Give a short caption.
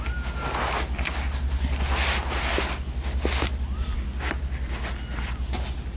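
Rustling and crinkling of disposable absorbent pads with a few sharp clicks, and several faint, short high mews from newborn kittens, each rising and falling in pitch. A steady low hum runs underneath.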